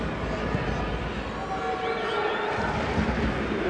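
Stadium crowd ambience: a steady wash of many distant voices and murmur from the stands, with a faint high warbling tone, like a whistle, about two seconds in.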